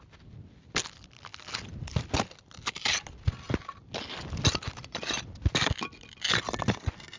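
Footsteps crunching on stony desert ground, uneven crunches about one to two a second.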